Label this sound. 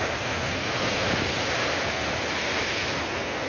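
ocean waves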